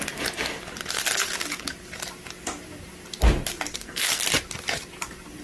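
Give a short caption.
Foil trading-card booster-pack wrapper crinkling as it is handled, in irregular crackles.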